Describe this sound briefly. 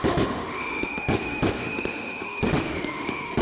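Fireworks display going off at close range.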